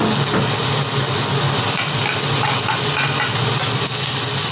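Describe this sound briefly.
Diced ham, hot dog and chicken sizzling steadily in oil in a nonstick frying pan, stirred and tossed with a wooden spatula that scrapes and taps against the pan.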